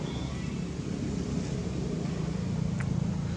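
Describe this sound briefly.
Steady low outdoor background rumble.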